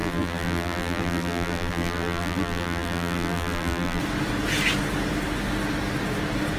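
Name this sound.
hum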